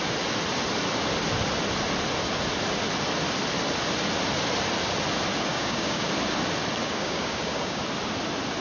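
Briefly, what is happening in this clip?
Steady, even hiss of outdoor background noise, with no rhythm and no distinct events.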